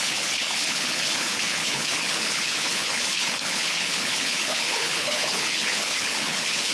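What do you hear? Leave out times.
Steady rain falling, a dense even hiss.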